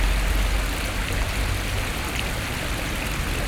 Givet, Quai de la Houille
Givet, France